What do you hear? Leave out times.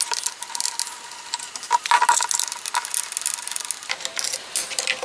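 Small, irregular clicks and ticks of a long screwdriver turning out self-tapping screws through access holes in a plastic speaker housing.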